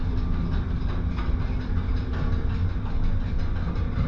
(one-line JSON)
{"title": "Ferry Engine Room, Feock, Cornwall, UK - Pulling Chains and Engine Room (Binaural Recording)", "date": "2013-03-05 15:00:00", "description": "A short binaural recording of the chain pulleys and the engine room, from inside the Estuary Ferry.", "latitude": "50.22", "longitude": "-5.03", "timezone": "Europe/London"}